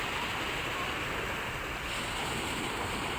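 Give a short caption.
Small waves washing up onto a sandy beach.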